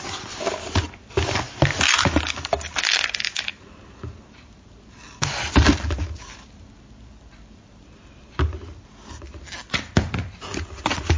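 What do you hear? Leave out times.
A cardboard box being rummaged and plastic supplement bottles handled and lifted out, making rustling, crinkling and scraping noises in three bursts.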